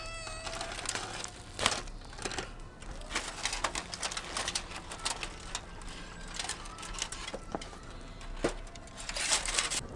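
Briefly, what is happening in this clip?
Aluminium foil crinkling and rustling in irregular bursts as it is peeled back from a metal roasting tray, with a few sharp clicks.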